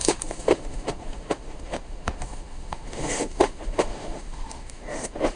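A person chewing crunchy kimchi, many irregular crunches, one after another.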